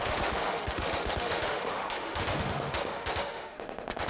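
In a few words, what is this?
gunfire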